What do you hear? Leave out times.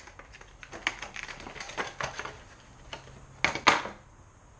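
Hard plastic lure packaging being handled and opened.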